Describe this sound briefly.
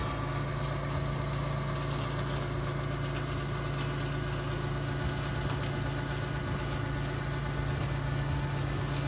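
A compact tractor's engine running steadily while it drives a side-mounted flail mower through roadside grass.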